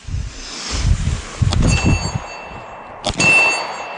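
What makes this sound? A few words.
pistol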